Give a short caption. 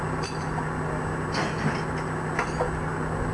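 A vehicle engine idling steadily, with scattered sharp metallic clinks and knocks from men working on an M113 armoured personnel carrier's steel track.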